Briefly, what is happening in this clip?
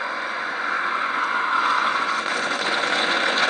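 DJI Phantom 2 quadcopter's motors and propellers running as it lifts off and climbs.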